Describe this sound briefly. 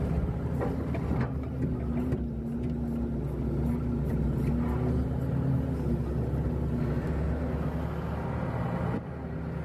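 Kato excavator's diesel engine running under load, heard from inside the cab, its pitch shifting a little as the bucket scrapes and pushes soil.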